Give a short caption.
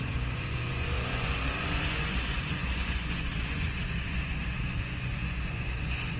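Suzuki GSX-R 1000's inline-four engine heard from the rider's seat while riding, its revs climbing and falling back several times through the bends, over a steady rush of wind.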